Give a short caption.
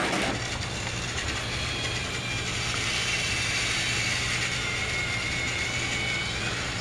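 Battery-powered TrackMaster toy trains running on plastic track.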